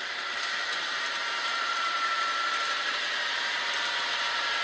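H0-scale model diesel locomotive running on the layout as it approaches: a steady whirring hum with a faint high whine, growing slightly louder about two seconds in.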